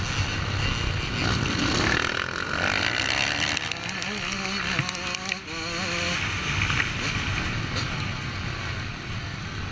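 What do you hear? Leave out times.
Motocross dirt bike running hard at racing speed, its engine pitch repeatedly rising and falling with throttle and gear changes. Other bikes are close by, and wind rushes over the microphone.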